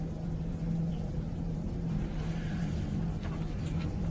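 Steady low hum with a rumble beneath it, and a few faint clicks about three and a half seconds in.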